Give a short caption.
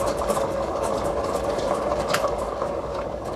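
Motorised lottery ball-draw machine running: a steady motor hum under numbered balls clattering against the clear globe and its spinning paddle rotor.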